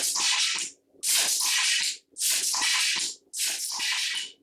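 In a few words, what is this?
spawn gun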